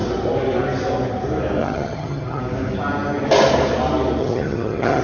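Indistinct voices in a gym, with one sharp thud about three and a half seconds in.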